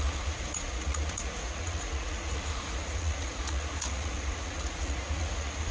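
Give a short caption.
A handful of light, sharp clicks from a metal piston ring and a Stihl 070 chainsaw piston being handled in the fingers during ring fitting, over a steady low hum.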